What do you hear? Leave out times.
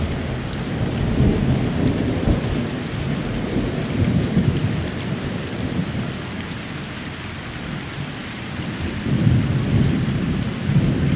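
Steady rain falling through a thunderstorm, with thunder rumbling in repeated rolls that swell and fade.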